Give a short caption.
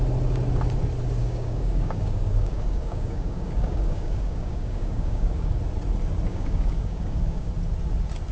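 Car interior noise while driving slowly: a steady low engine hum and road rumble.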